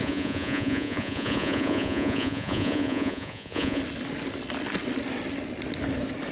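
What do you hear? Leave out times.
Ibis Ripley mountain bike rolling fast down a dirt singletrack.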